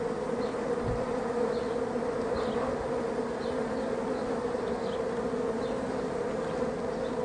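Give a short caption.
Honeybees buzzing steadily at an observation hive's entrance: the even, continuous hum of many bees at once.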